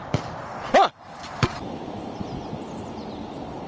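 Three short knocks over steady outdoor background noise: a light click, then a louder thump with a brief rising tone about a second in, then a sharp click.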